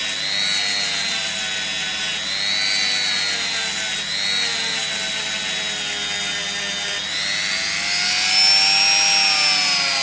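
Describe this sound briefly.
Handheld rotary tool with a small sanding drum running continuously as it sands a wooden saw handle.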